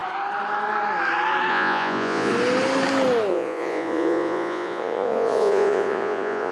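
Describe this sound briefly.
McLaren 765LT's twin-turbo V8 under hard throttle, its pitch climbing and dropping off several times, while the tyres squeal as the car drifts through corners.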